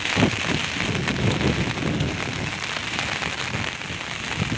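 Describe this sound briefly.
Steady hiss of heavy rain falling on the bridge.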